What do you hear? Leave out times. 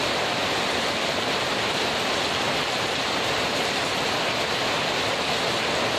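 Heavy rain falling steadily, splashing on the top of a concrete wall and a spiked iron fence: a dense, even rush of drops with no letup.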